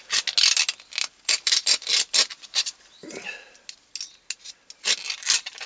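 A hand deburring tool's swivel blade scraping the sharp edges off milled slots in a solid brass muzzle brake, in a quick, irregular run of short scrapes, several a second.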